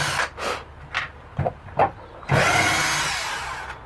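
Cordless drill-driver driving screws into wood. It runs for under a second at the start, gives a few short blips, then makes a longer run of about a second and a half near the end that fades as it stops.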